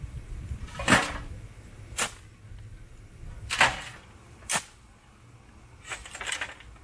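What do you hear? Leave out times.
A shovel being driven into a pile of crushed rock and the gravel being tossed into a wheelbarrow.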